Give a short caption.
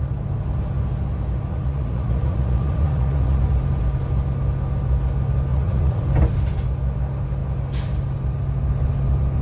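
Inside a Volvo B9TL tri-axle double-decker bus under way.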